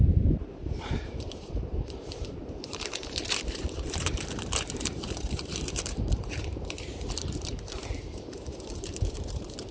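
Plastic snack wrapper crinkling and tearing as it is handled and opened by hand, a dense run of irregular crackles. A low rumble comes in the first half-second.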